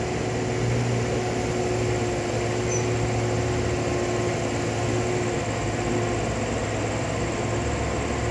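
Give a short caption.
Hino 500 dump truck's diesel engine running as the truck drives along a muddy road toward the listener.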